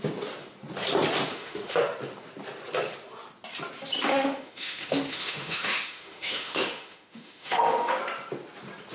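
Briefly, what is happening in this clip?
A large cardboard box being cut open and unpacked by hand.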